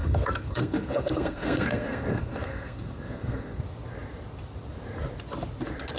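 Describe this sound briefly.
Scattered clicks, taps and rustles of a hand working the plastic brake light switch and its wiring connector on a VW Golf 7's brake master cylinder.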